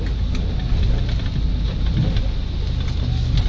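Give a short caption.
Bale-bed pickup truck's engine running as the truck creeps along, heard from inside the cab as a steady low drone with a few faint clicks.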